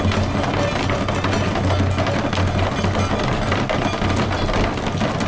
Rain as leaded falling petals (or an ancient shamanic sardinian ritual))
Province of Carbonia-Iglesias, Italy